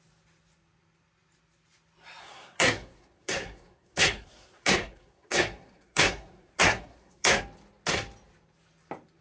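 A hammer strikes a corroded, seized rear wheel bearing hub on a Subaru Outback nine times in a steady rhythm, about one blow every two-thirds of a second, each with a short metallic ring. A lighter knock follows. The blows are meant to break the rusted-in bearing hub and its outer race loose from the knuckle.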